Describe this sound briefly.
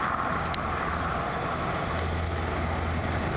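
Scania V8 truck engines with straight-pipe exhausts running loud and low as the trucks pull away and drive past, the engine note rising and changing several times.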